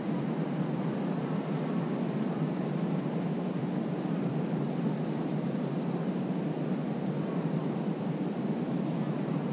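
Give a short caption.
Honeybee colony buzzing at the hive entrance: a steady, dense hum of many wings.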